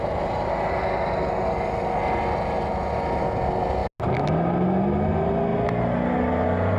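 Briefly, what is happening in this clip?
Off-road vehicle engine running hard in deep mud.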